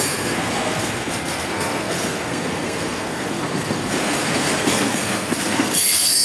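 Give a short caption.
Double-stack container well cars of a freight train rolling past: a steady rumble and clatter of steel wheels on the rails, with brief high-pitched wheel squeals several times.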